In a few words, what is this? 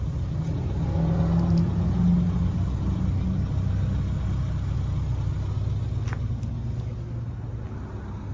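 car engine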